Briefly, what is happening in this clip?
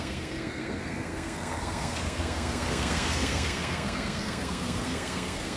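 Gusty wind buffeting the microphone with a deep rumble and a hiss.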